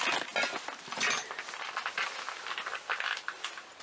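Irregular run of light clinks and clicks from small hard objects knocking together, loudest near the start and about a second in.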